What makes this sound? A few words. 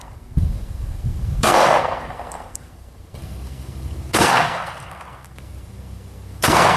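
shotgun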